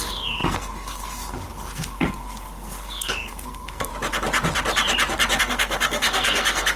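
Scratch-off lottery ticket being scratched: a few separate scraping strokes at first, then quick, even back-and-forth scraping from about three and a half seconds in.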